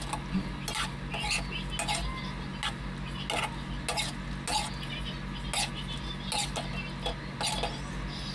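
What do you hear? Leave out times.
Metal spatula clinking against a wok while stir-frying green beans and shrimp.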